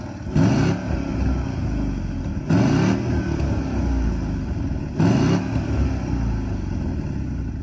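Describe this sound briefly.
2021 Audi RSQ8's twin-turbo 4.0 V8 through an Akrapovic valved exhaust with VF Engineering tuning, revved in short sharp blips from idle. Four revs come with the exhaust valves closed.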